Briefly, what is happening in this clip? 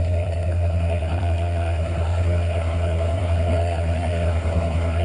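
Can-Am 650 XMR ATV's V-twin engine idling steadily.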